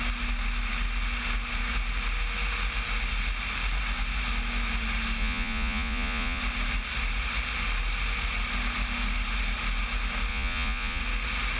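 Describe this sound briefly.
Radio-controlled Cessna 185 floatplane's electric motor (about 3 kW input) and propeller running steadily in flight, heard from on board, with a drone that shifts slightly in pitch and wind rumble over the microphone.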